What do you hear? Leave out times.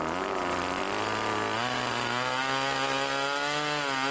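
Force 46 two-stroke glow-fuel (nitro) model aircraft engine, new and on its first run, turning its propeller at a steady speed.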